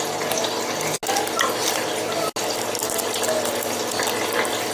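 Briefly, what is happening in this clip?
AeroGarden Bounty Elite hydroponic garden's circulation pump humming steadily, with water trickling in its reservoir and faint ticks of hands handling the seedling pods.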